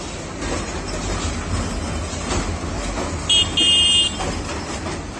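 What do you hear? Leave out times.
Coaches of a Bangladesh Railway intercity express rolling across a steel girder bridge: a steady rumble with the clatter of wheels.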